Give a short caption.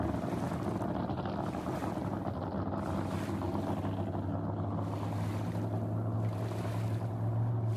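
A 1971 Hallett flat-bottom boat's engine running hard across the water.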